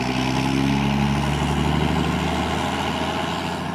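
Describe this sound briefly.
Heavy diesel truck carrying a CAT 320D excavator, its engine running under load as it drives past and pulls away.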